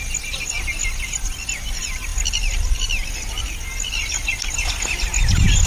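Many small birds chirping and twittering together, short quick calls all through. Near the end a low buffeting rumble comes in and is the loudest sound.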